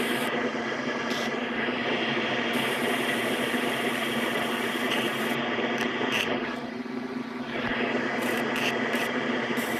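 Flux-core (self-shielded wire) welding arc from a MIG welder, sizzling steadily as a bead is run on steel tube. It fades briefly about six and a half seconds in and picks back up about a second later. The heat is set too high, enough to burn through the thin tube wall.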